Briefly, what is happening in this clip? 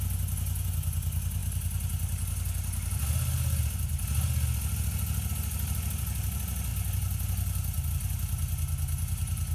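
Moto Guzzi V9 Bobber's air-cooled transverse V-twin running at a low, steady idle in first gear as the bike pulls itself up a loading ramp.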